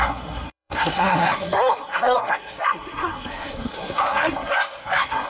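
A dog barking and yelping in quick repeated bursts as it is agitated on a lead during bite-sleeve protection training. A brief dropout in the sound comes about half a second in, just before the barking starts.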